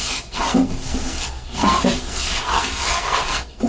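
Silicone spatula stirring dry semolina in a nonstick pan: repeated gritty scraping and rustling strokes, about two a second, as the rava is roasted on low flame.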